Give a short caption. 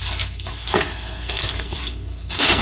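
Plastic poly bag crinkling as it is handled: a few faint rustles.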